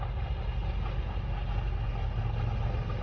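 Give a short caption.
Argo 6x6 amphibious vehicle on freshly fitted plastic snow tracks, driving over packed snow with its engine running steadily.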